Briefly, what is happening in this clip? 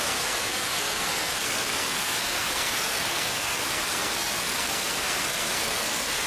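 Static hiss of video playback with no recorded signal, the sound that goes with TV snow.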